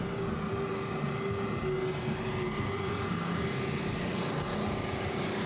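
Small portable generator engine running steadily at a constant speed, a loud continuous hum powering the food trucks.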